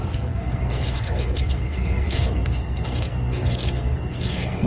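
Kitchen knife cutting raw carrot into sticks on a wooden cutting board: a string of faint, crisp cuts.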